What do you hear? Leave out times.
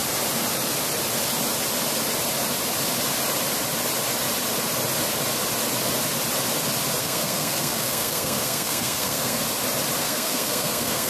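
Two waterfalls pouring down a rock face into a pool: a steady, even rush of falling water.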